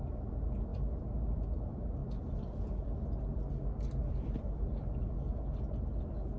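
Chewing a mouthful of burrito, with faint, scattered mouth clicks, over a steady low hum inside a car.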